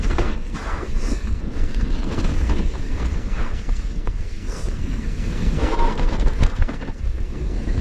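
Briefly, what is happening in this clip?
Mountain bike descending a wet, muddy trail at speed: a steady rushing rumble with many short clicks and knocks as the tyres and bike rattle over the ground.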